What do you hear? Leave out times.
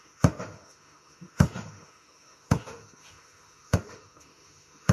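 Left roundhouse kicks landing on a handheld kick shield.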